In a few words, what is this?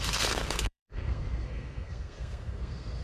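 footsteps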